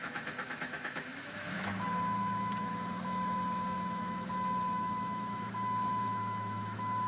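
A 2004 Jeep Grand Cherokee's 4.0-litre PowerTech engine cranking on the starter, then catching about one and a half seconds in and settling into a steady idle. The starting took a little while because the battery is a little bit low. Once it runs, a dashboard warning chime sounds over and over, a steady tone that repeats about every second and a quarter.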